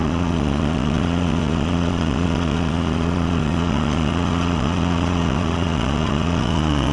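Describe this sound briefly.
John Deere LX188 lawn tractor's Kawasaki engine running steadily as the tractor moves.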